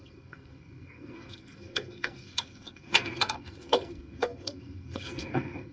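A series of small, sharp metallic clicks and taps, starting about one and a half seconds in, as a new thermostat is pressed and seated into its housing on the cylinder head.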